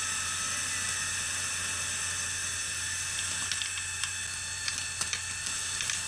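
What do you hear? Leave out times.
Scattered clicks and knocks of hand work on copper pipe.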